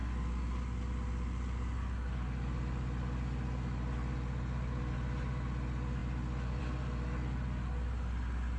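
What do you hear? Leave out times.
Zetor tractor's diesel engine running steadily under load while pulling a plough, heard from inside the cab.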